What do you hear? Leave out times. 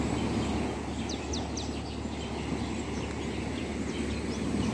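Small waves washing steadily on a lakeshore, with birds chirping in short bursts of quick high notes several times.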